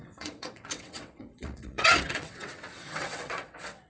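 A run of short clicks and knocks from clothes and household things being handled, with a louder clatter about two seconds in and rustling after it.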